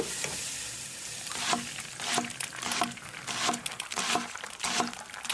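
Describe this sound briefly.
Food sizzling in a hot pan.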